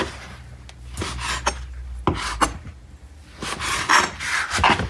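Chef's knife cutting slices of bread into rectangles on a cutting board: a series of short, separate cuts, the loudest about four seconds in.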